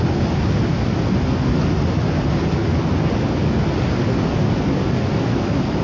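Heavy ocean surf breaking and washing over rocks, a steady, deep rushing noise.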